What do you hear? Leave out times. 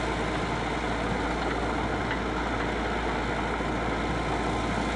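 Diesel engine of a small crawler paddy tractor running steadily as it tills a flooded rice field.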